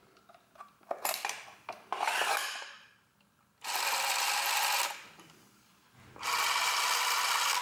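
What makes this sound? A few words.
movie camera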